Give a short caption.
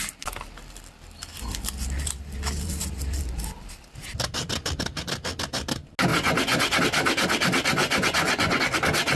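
Hand sanding a wooden stick with sandpaper wrapped around it, rubbing and scraping strokes.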